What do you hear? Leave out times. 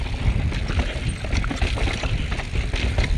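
Mountain bike riding down rocky, rooty dirt singletrack, heard from a camera mounted on the bike: a steady low rumble of wind buffeting the microphone and knobby tyres rolling over dirt, with frequent sharp clicks and knocks of the bike rattling over rocks and roots.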